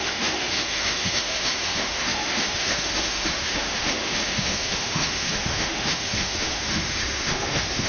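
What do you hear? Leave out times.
Bulleid Battle of Britain class 4-6-2 locomotive 34067 Tangmere getting under way, its exhaust beats coming over a steady hiss of steam from the open cylinder cocks.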